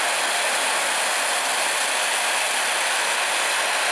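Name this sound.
gas torch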